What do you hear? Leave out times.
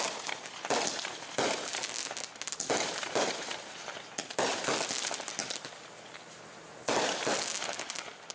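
Two Brothers "AF One" consumer fireworks cakes firing.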